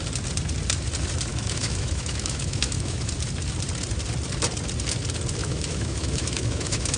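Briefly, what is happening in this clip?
Wood fire blazing: a steady low rush of flames with frequent sharp crackles and pops from the burning wood.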